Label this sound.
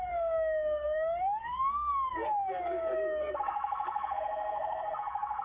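siren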